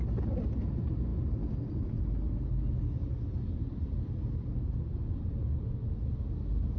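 Steady low rumble of a car driving on a wet road, heard from inside the cabin: engine and tyre noise with no clear rhythm.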